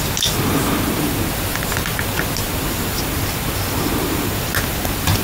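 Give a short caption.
Small hard-plastic toy parts clicking as fingers handle a Transformers figure and fit a plastic add-on piece.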